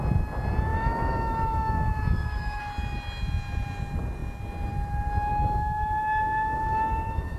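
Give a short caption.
Radio-controlled foam model jet's motor whining steadily in flight, its pitch drifting slightly up and down as it flies.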